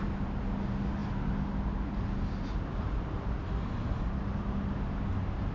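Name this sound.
traffic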